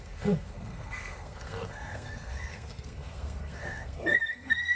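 Stray dogs vocalising at a feeding: a short low call, then two sharp high yelps near the end.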